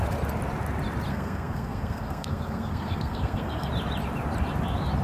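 A songbird singing a quick series of short, high, downward-sliding notes, starting about halfway through, over a faint steady outdoor background. A single sharp click about halfway through.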